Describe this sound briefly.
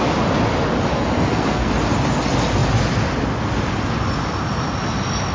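A 2004 Toyota Hiace van's engine running as the van drives slowly up, over steady traffic noise from a busy road.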